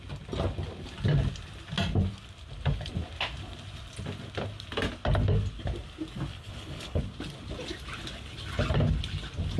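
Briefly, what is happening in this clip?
Kitchen clatter: dishes and pans knocking and clinking irregularly, with water running at a sink and a spatula stirring in a frying pan over a steady hiss.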